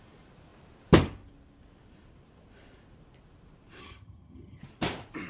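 Workshop knocks: one sharp knock a little under a second in, then a softer scrape and a quick cluster of knocks and clatter near the end, from parts and tools being handled around a wooden workbench.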